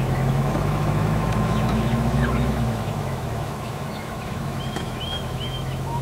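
Vehicle engine running at idle with a steady low hum that fades away about two and a half seconds in, followed by a few short bird chirps near the end.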